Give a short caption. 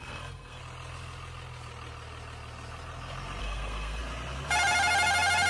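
Heavy truck engine sound running, broken into three abruptly spliced segments.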